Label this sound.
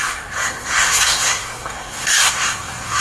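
shovel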